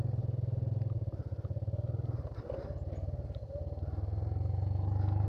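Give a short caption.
Motorcycle engine running while being ridden.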